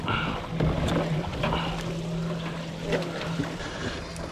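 Boat's outboard motor idling with a steady low hum, water washing against the hull, and a few short clicks and higher sounds scattered over it.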